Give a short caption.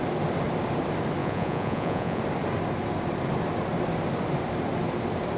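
Scania P410 truck driven at a steady speed, heard from inside the cab: an even engine drone under constant road and tyre noise.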